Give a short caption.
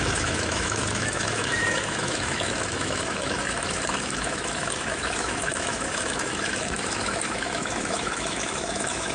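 Aquarium water circulating with a steady rushing trickle.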